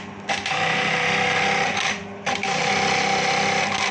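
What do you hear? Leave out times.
A Juki LK-1850 bartack machine sewing one bartack after another.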